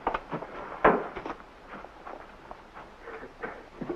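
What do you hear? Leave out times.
Footsteps and light knocks of people walking out across a floor.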